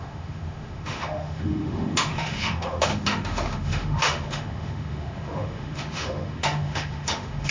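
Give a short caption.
Butane gas canister being fitted into the cartridge compartment of a CPLA portable gas stove: a run of irregular metal clicks and knocks as the can meets the holder and housing.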